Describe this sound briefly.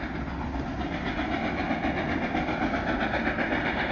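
Freight train of empty cars behind Reading & Northern 2102 rolling on the rails, a steady loud rumble of wheels and cars.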